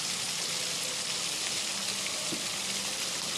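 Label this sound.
waterfall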